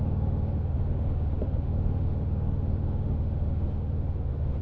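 Harley-Davidson Street Glide's V-twin engine running steadily at cruising speed, a low, even rumble, with wind rushing past.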